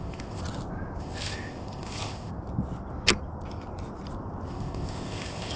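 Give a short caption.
Handling noise from a baitcasting reel and its line: a scatter of soft clicks.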